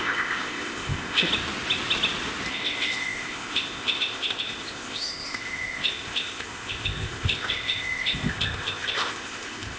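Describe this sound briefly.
Wild birds calling.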